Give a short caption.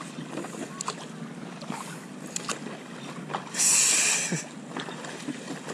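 Paddle strokes on an inflatable stand-up paddleboard: water splashing off the blade and lapping against the board's hull in light chop.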